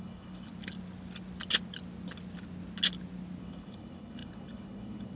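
Mouth sounds while chewing: a few wet lip smacks and tongue clicks, two sharper ones about one and a half and two and a half seconds in, over a steady low hum.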